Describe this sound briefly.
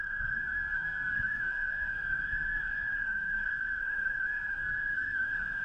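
A steady, high-pitched mechanical whine from an ATV stuck in a mud hole.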